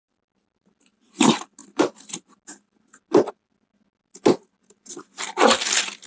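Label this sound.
packaging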